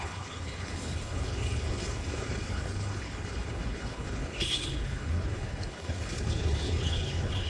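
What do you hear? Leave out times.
Busy street traffic rumbling steadily.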